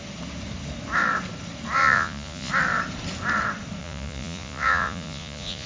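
A crow cawing five times in short, harsh calls, spaced roughly a second apart, over a steady low outdoor background rumble.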